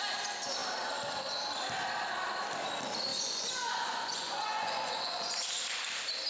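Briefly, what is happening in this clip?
Youth basketball game in a large gym: a basketball bouncing on the court amid many voices calling and shouting, all echoing around the hall.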